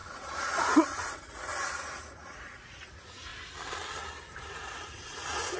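Water from a garden hose pouring and splashing onto a man's head and face as he flushes pepper spray from his eyes, a steady hiss. A brief vocal sound comes about half a second in.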